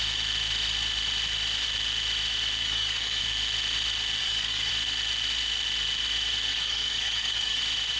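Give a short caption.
Align T-Rex 700E electric RC helicopter running steadily on the ground, heard from a camera on its own frame. The rotor turns at a constant speed with a steady high-pitched whine from the electric drive.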